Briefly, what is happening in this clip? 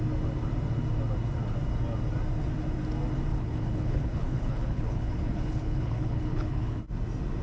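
Cabin noise inside a Boeing 747-400 taxiing on the ground: a steady low rumble of the engines and airframe.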